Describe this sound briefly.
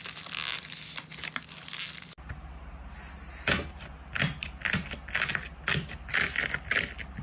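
Hands squeezing and kneading slime, a dense run of small crackles, pops and squelches.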